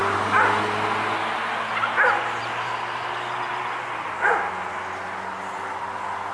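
Three short animal calls about two seconds apart, over the low steady hum of a passing vehicle that fades out about four seconds in.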